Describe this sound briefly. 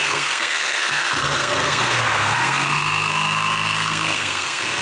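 Corded jigsaw running and cutting through plywood, its motor whine rising and falling as the blade is fed through the cut.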